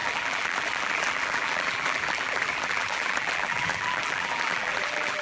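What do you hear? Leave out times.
Audience applauding steadily, a dense patter of many hands clapping, with voices from the crowd mixed in.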